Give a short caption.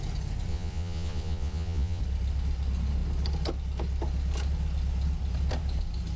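Car engine and road noise heard from inside the cabin, a steady low drone while driving slowly.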